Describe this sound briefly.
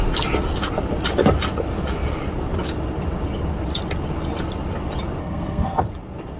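Close-up eating sounds of braised pork humba and rice eaten by hand: chewing and wet mouth noises, broken by many short clicks.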